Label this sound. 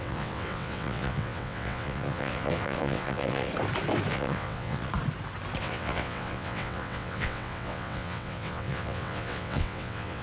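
cabinet drawers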